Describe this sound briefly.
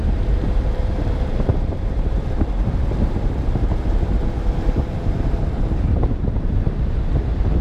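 Wind buffeting the microphone of a camera mounted on a moving car, over steady road noise from the car.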